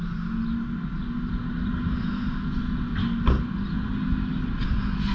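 Rear-loader garbage truck's diesel engine running steadily at a distance, with a single sharp knock about three seconds in and a short hiss near the end.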